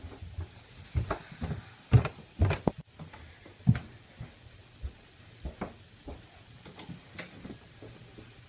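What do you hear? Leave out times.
Irregular knocks and bumps of people moving about in a hallway and closet, with door and cupboard sounds, over a steady low hum and hiss.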